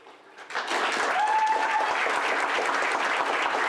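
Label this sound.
crowd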